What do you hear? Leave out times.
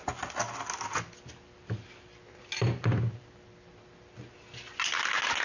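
Paper masking pieces being peeled off a spray-painted board and crumpled, in several rustling, crinkling spells.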